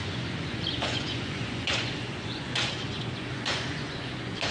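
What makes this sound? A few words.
crow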